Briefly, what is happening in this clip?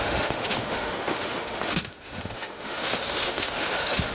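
Footsteps crunching through dry leaf litter and twigs, with branches brushing past.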